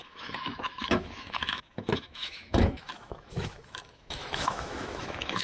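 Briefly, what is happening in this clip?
Scattered clicks, knocks and rustling of someone handling things in and around a car with its doors open.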